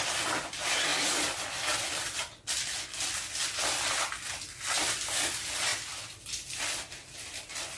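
Plastic wrapping crinkling and rustling in irregular bursts as a bundle of tent poles is unwrapped and pulled free.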